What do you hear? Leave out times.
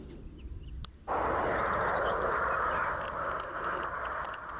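Mesh keepnet hauled out with the catch.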